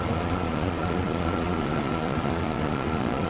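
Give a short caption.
Wave soldering machine running: a steady mechanical hum and rush with a thin high whine held at one pitch.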